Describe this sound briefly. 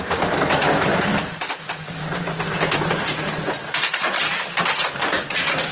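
Upholstered bench being dragged across a wooden floor.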